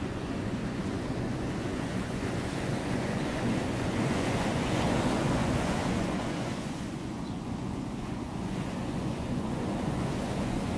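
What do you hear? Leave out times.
Ocean surf.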